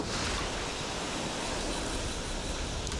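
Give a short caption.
Small surf waves breaking and washing on a sand beach, with wind buffeting the microphone in a steady low rumble.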